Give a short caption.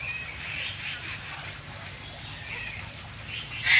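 Bird calls.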